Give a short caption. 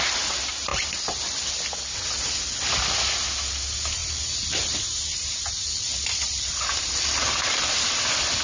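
Irregular sharp knocks and clicks, a dozen or more scattered at uneven gaps, over a steady high-pitched hiss.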